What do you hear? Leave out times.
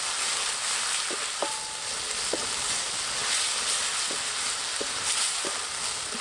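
Julienned ginger and red chillies sizzling in an oiled wok, with short taps and scrapes from a wooden spatula stirring them.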